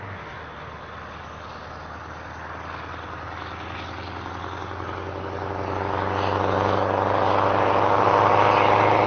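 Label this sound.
truck engine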